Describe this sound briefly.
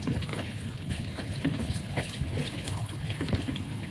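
Sliced garlic frying in a little oil in a wok: a soft sizzle with scattered clicks and scrapes from a wooden spatula stirring it.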